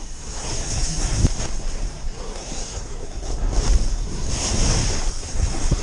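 Snowboard sliding and carving down a snowy track, its base and edges hissing and scraping over the snow, with wind buffeting the action camera's microphone. A couple of short thumps come about one and a half seconds in and again near the end.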